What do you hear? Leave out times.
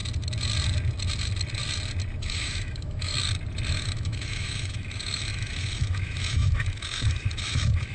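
Climbing gear and footsteps on a steel-grate suspension bridge.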